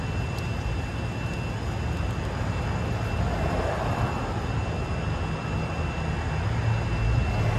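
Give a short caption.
City street traffic: a steady low rumble of engines and tyres.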